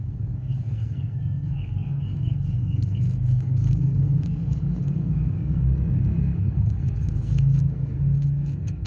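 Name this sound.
candy wrapper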